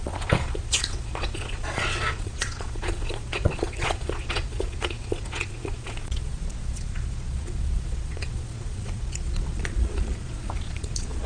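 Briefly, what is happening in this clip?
Close-miked eating of atta Maggi noodles: wet chewing with many sharp mouth clicks.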